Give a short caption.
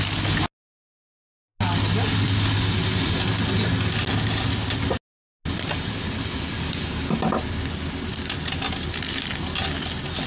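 Hands squeezing and crushing soft gym chalk into powder: a dry, crisp crunching and crackling with many small sharp crunches, over a low steady hum.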